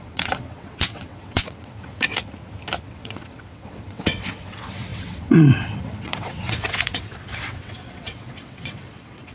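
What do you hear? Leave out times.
Dry cat kibble clicking and crunching while a cat eats from a plastic sheet.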